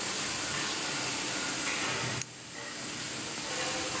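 Hydraulic riveting machine's power unit running with a loud, steady hiss that drops sharply about halfway through and then builds back up.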